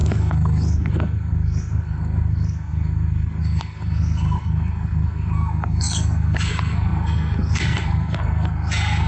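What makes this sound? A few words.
animal call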